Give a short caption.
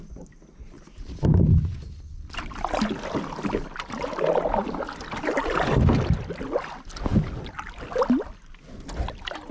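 A double-bladed kayak paddle dipping and pulling through calm water, with irregular splashes and drips at each stroke. A few dull thumps are heard through the plastic hull of the sit-on-top kayak.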